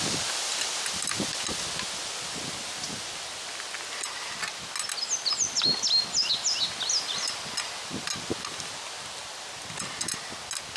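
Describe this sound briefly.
Ratchet wrench clicking in short bursts and single clicks as the lug nuts on a Jeep Cherokee's wheel are worked, with a bird trilling now and then over outdoor hiss.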